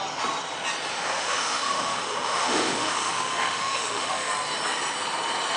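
Steel wheels of a boat-launching cradle grinding along slipway rails under a large wooden fishing boat, with a thin wavering squeal over a steady rumble.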